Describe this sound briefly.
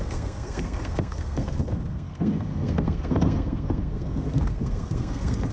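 Wind buffeting the microphone over water splashing and slapping around plastic sit-on-top kayaks as one is paddled in, with irregular small splashes.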